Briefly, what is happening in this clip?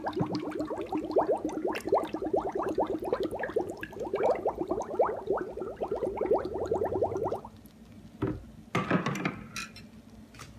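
Air gurgling out of a beer bottle held under water in a cooler of OxiClean solution as the bottle fills.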